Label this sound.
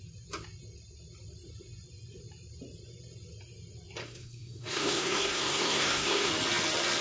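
power ratchet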